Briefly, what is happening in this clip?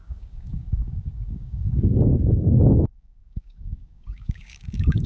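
Sea water heard through a camera held underwater: muffled gurgling with a fine crackling of clicks.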